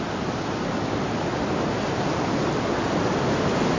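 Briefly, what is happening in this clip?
Ocean surf washing on a beach: a steady rushing wash of waves that fades in and slowly grows louder.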